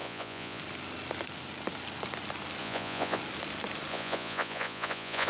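Light rain falling on dry fallen leaves: many scattered, separate drop ticks over a steady hiss.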